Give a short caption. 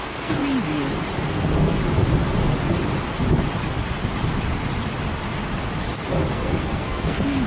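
Heavy rain falling in a steady hiss.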